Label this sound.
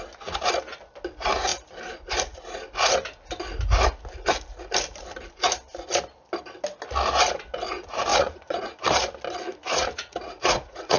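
draw knife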